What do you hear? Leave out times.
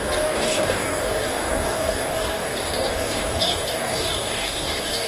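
Boeing 787 Dreamliner's jet engines spooling up for take-off.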